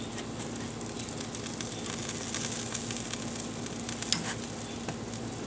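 Chicken wings sizzling on the hot grate of a Big Green Egg charcoal grill, a steady hiss, with a sharp metal click of the tongs against the grate about four seconds in.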